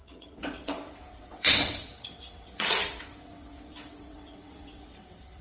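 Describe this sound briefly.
Metal knocks and clicks as cookware is handled on a steel gas stovetop.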